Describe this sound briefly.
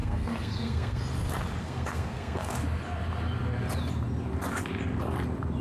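Footsteps on loose gravel, with scattered sharp clicks of stones over a steady low background rumble and faint indistinct voices.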